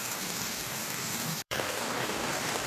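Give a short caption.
Heavy rain falling: a steady, even hiss.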